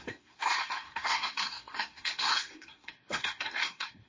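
Metal dishes and utensils clattering and clinking in a run of bursts, with a short break about three seconds in before a few more clanks.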